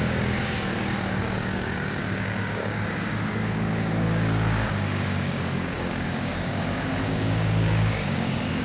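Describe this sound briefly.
Race car engines running laps on a small oval track, loud and continuous.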